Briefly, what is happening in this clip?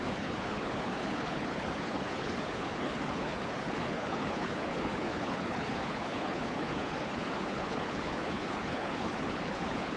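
Steady rushing of a mountain waterfall.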